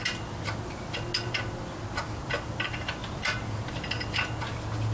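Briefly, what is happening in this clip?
Hand ratchet wrench clicking in irregular short runs, with sharp metallic clicks, as the manifold nuts on an engine block are turned off.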